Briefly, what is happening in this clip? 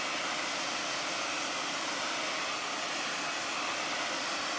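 Handheld hair dryer blowing steadily at a constant level, drying wet acrylic ink on a paper page.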